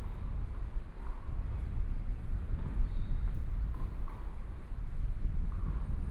Xinxing Market, Zhongshan District - Abandoned market
walking in the Abandoned market, Next to the school, Tennis Sound, Binaural recordings, Zoom H4n+ Soundman OKM II